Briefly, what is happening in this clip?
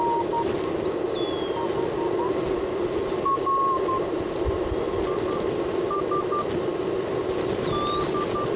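Receiver audio from a Heathkit HW-8 QRP CW transceiver being tuned across the band. A steady hiss of band noise comes through the homebrew audio amplifier and filter, and Morse code signals come and go as short beeps of about one pitch.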